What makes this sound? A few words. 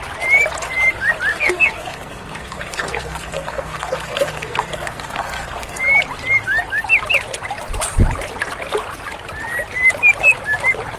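shama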